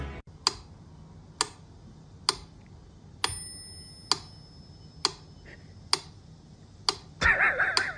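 Regular ticking, a little under one second between ticks, a few of them with a brief ringing tone. Near the end comes a short wavering, pitched sound.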